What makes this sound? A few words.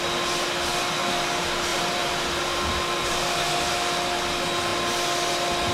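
vacuum cleaner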